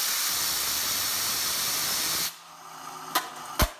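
Compressed air from an air compressor blasting a fidget spinner clamped in a vise, a loud steady hiss that cuts off suddenly about two and a half seconds in. The spinner then whirs quietly, and two sharp clacks follow as the aluminum beer can held against it is struck by the spinning arms.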